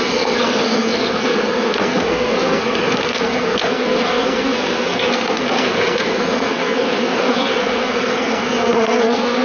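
Steady hum of a honeybee colony in an opened hive, with a few sharp clicks of a metal hive tool against the wooden frames.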